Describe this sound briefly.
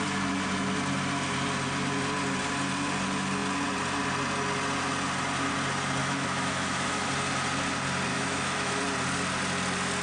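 International Harvester tractor engine running steadily under load, driving a pull-type forage harvester that is chopping standing corn into silage. It is heard through a vehicle cab's window.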